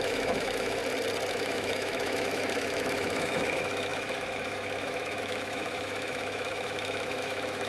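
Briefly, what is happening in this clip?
Prinz Magnon Super 8 film projector running, its motor and film-transport mechanism making a steady mechanical clatter with a few sharp clicks.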